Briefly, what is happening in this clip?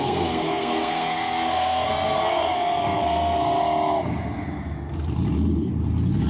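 Drag-racing car engines revving hard, rising and falling.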